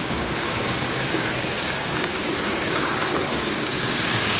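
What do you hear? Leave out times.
Märklin H0 model train, a V 216 diesel locomotive pulling passenger coaches, running steadily along the layout's track: a continuous whirring rumble of the model's motor and wheels on the rails.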